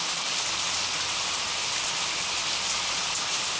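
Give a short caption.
Steady rain falling: an even hiss with scattered louder drop ticks.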